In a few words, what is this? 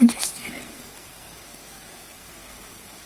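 voice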